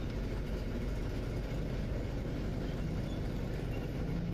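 Steady low rumble of motor vehicle engines from the street, running without letup.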